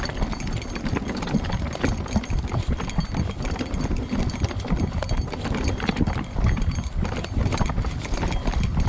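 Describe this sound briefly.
Mountain bike descending a rocky trail: the tyres roll and rattle over loose stones in a steady, irregular clatter of knocks, with the bike itself rattling over the bumps.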